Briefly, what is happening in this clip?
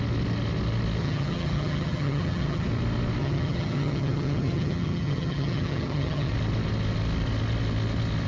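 Single-cylinder Briggs & Stratton Animal kart engine running at racing speed, heard onboard the champ kart.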